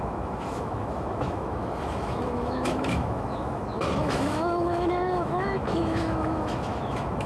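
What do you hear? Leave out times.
Irregular knocks and bangs.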